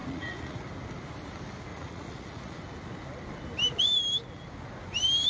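Fast-flowing flooded river rushing steadily. A little past halfway, two short rising whistles ring out about a second apart.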